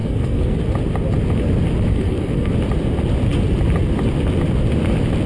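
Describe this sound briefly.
Wind buffeting the microphone of a helmet-mounted camera on a bicycle riding fast down a paved road: a loud, steady low rumble.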